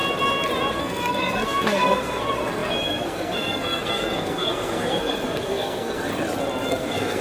Antwerpen, Belgique - Strohviol player
A very poor person is badly playing strohviol, a small violin coming from Romania.